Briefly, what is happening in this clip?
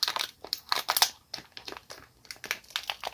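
Foil wrapper of a Pokémon TCG Scarlet & Violet booster pack crinkling and tearing as it is opened by hand: an irregular run of sharp crackles and rustles.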